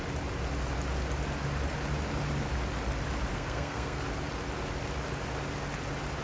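Steady rain falling on a garden and a wooden deck: an even hiss with a low rumble underneath.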